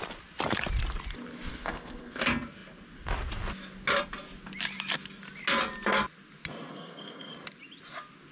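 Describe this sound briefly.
Firewood and kindling being handled and set into a metal fire pit.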